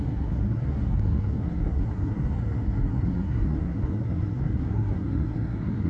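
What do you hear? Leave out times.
Steady low outdoor rumble of city background noise, like traffic and distant machinery, with no distinct impacts or hammering.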